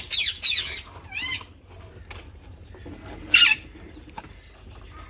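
Green parakeet squawking: a quick run of three or four arched calls at the start, one more about a second in, and a loud one just before three and a half seconds in.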